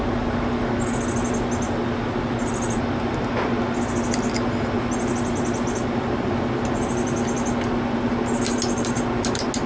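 Small sharp metal clicks from a bent wire spring and a hand tool being worked into an Underwood typewriter's mechanism, several in quick succession in the last few seconds, over a steady low hum.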